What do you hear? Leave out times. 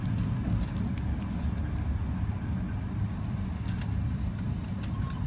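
Cabin noise of an ET2 electric multiple unit on the move: a steady low rumble of wheels and running gear, with a few sharp clicks.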